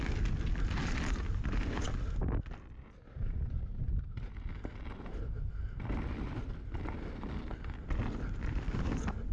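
2023 Norco Fluid mountain bike descending a dirt trail: tyres running over the dirt and wind buffeting the microphone, broken by many short knocks from the bike and trail. One heavy thump comes a little under two and a half seconds in, followed by about half a second that is much quieter.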